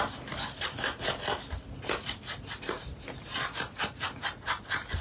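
Foam ink blending tool rubbed in quick strokes over a cardstock strip, inking its edges brown: faint, rapid swishes, several a second.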